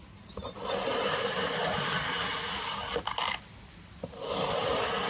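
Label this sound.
kinetic sand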